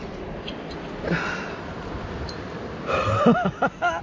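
A climber's laboured breathing on a hard lead: a heavy breath about a second in, and a short strained groan with a wavering pitch near the end. Both sit over a steady background rumble.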